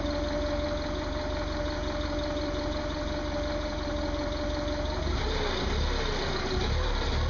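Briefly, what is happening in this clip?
Forklift engine idling steadily.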